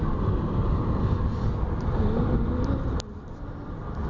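Steady road and engine rumble inside a moving car. About three seconds in there is a single sharp click, and the rumble drops noticeably for about a second before it comes back.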